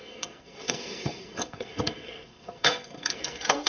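Metal clinking and light rattling as a skid plate's tube clamps, spacers and brackets are handled and fitted onto a motorcycle center stand's steel tube: scattered small clicks, with a sharper clank about three seconds in.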